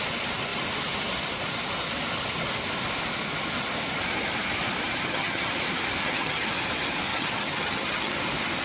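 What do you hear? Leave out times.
Water rushing and splashing down the rock cascade of a partly frozen mountain waterfall.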